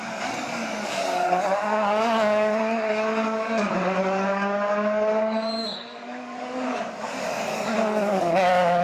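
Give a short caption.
Rally cars at full speed on a special stage, one after another.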